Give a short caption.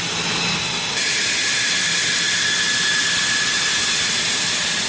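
Fighter jet engines running at low taxi power: a steady rushing noise under a high, even whine. The whine jumps abruptly to a new pitch several times.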